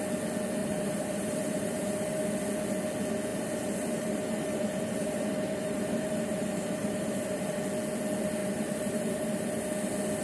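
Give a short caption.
Two ultrasonic cavitation handpieces running submerged in glasses of water: a steady hum with one constant mid-pitched tone over an even hiss.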